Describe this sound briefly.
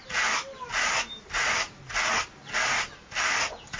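Raw wool being hand-carded between wire-toothed wooden carders.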